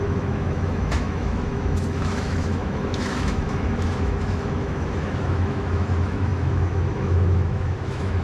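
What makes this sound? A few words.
paper wrapper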